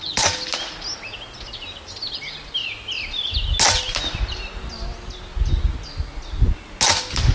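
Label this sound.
air rifle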